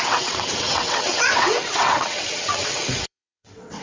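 Crunching of crisp fried rice sandige (rice fryums) being chewed, with a short rising squeak-like call about one and a half seconds in. The sound cuts off abruptly just after three seconds.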